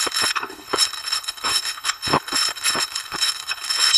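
Metal parts of a Defiance hand plane clicking and clinking as the plane is taken apart: a short rattle about half a second in, a small click about two seconds in, and a sharp clack near the end as the blade is set down on the bench.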